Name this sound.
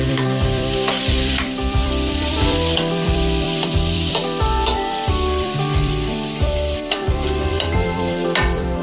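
frying food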